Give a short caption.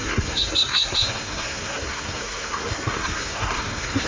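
Water rushing down an open fibreglass water slide, a steady hiss.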